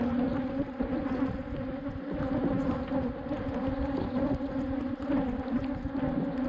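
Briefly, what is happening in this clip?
Many Africanized honeybees buzzing around an open hive as it is worked, a dense, steady hum.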